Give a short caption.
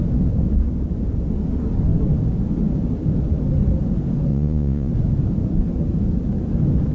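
Outdoor wind rumble: a steady low rumbling haze that rises and falls slightly, with no distinct events.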